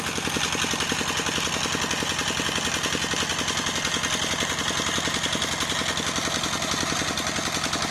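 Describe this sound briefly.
An engine running steadily with a fast, even knocking beat.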